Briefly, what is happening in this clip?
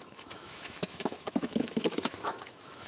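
A flat shovel scraping and slapping through wet, muddy ground in repeated irregular strokes, with sheep bleating a few times.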